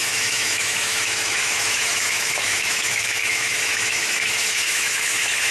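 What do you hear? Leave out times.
Slices of marinated fish sizzling steadily as they shallow-fry in hot oil in a pan.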